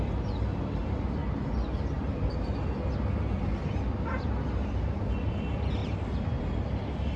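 Outdoor city ambience over rooftops: a steady low rumble with faint, scattered distant animal or bird calls every second or so.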